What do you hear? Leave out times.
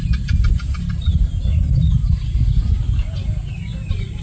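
Outdoor ambience: a low rumble that rises and falls, with small birds giving short chirps again and again.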